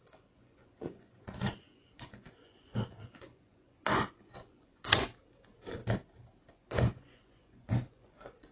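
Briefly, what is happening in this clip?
Light, irregular metallic clicks and scratching from a lock pick working the pin stack of a Dom Plura cylinder under a tension wrench, setting the pins one at a time.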